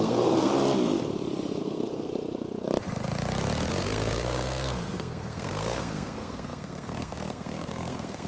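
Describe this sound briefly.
Small gas drift-kart engine revving up and down again and again through the slides, over the hiss of plastic HDPE sleeves sliding on concrete.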